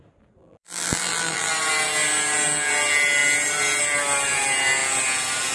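Electric angle grinder with a cut-off disc cutting steel. It starts suddenly about half a second in, then runs as a loud, steady high whine with a harsh grinding hiss, its pitch dipping slightly as the disc bites under load.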